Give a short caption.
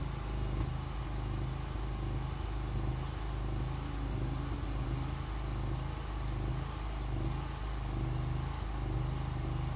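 Engine of a homemade hydraulic mini excavator running continuously while the boom, arm and bucket are worked.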